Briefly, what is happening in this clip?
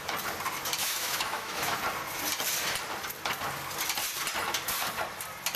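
Aluminium sheet being handled and cut in a power press die for ceiling fan blades: a continuous, irregular clatter of metallic clanks, rattles and knocks.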